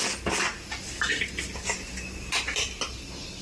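Gas stove burner heating an aluminium pot of water, a low steady rumble, with a few scattered sharp clicks and taps, three of them close together about two and a half seconds in.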